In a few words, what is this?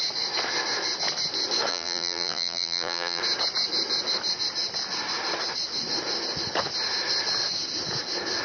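cicada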